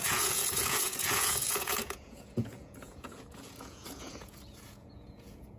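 Shelled corn kernels being stirred by hand in a metal coffee can, a dense rattling and clinking of kernels against the metal that stops about two seconds in; a single knock follows, then only quiet background.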